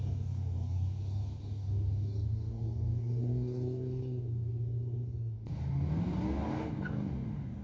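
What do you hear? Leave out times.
Car engines running with a deep, steady low rumble.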